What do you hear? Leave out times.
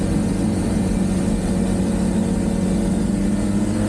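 Snowmobile engine running steadily while riding along a trail.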